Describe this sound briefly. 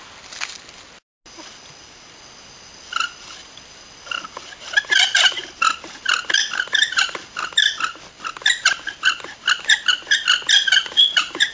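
Bow drill.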